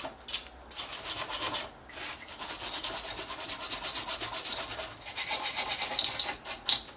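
Brush scrubbing the solder side of a circuit board wet with PCB cleaner, in quick back-and-forth strokes with a couple of brief pauses, dying away near the end. The board is being cleaned of flux residue left over from soldering.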